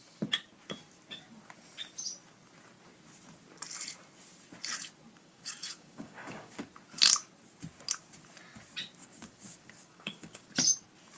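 African grey parrot chicks being hand-fed by syringe, making short raspy, hissing begging squawks at irregular intervals, with small clicking feeding noises between.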